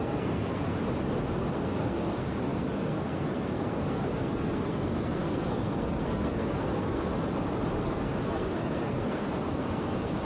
Oosterend Terschelling, Nederland - Netherlands, Terschelling, beach and wind sound
Quiet recording on the island Terschelling in the north of the Netherlands. Stereo recording with primo mics.